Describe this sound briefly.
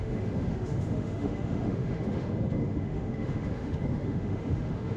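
Passenger train rolling along the track, heard from aboard the coach: a steady, dense rumble of the coach's wheels on the rails.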